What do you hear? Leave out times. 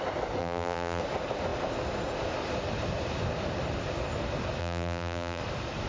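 Metro-North M-series electric multiple-unit commuter train running through the station close by: a steady rumble of wheels on rail with scattered clicks over the joints.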